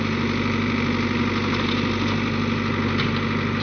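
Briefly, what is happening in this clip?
Ford backhoe loader's diesel engine running steadily at an even speed while the backhoe digs out brush and stumps.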